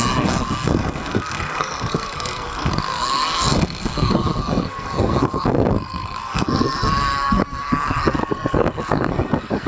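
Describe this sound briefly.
Radio-controlled speedboat's motor whining at speed across the water, its pitch rising and falling as it runs.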